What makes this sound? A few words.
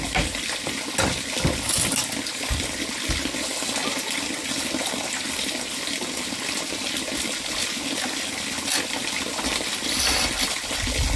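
water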